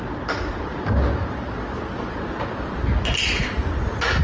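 Plastic toy vehicles knocking and clattering against a tiled floor and each other as they are handled, in about four separate short knocks.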